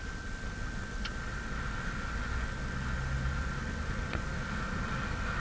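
Monster truck engine running at low speed, heard from inside the cab while the truck manoeuvres slowly, with a thin steady whine and a couple of faint clicks.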